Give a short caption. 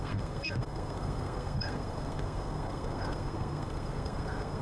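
Steady low hum of the running 3D scanner and turntable.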